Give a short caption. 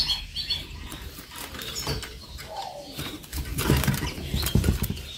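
Eurasian siskin fluttering in a wooden wire-domed trap cage, with faint short high chirps.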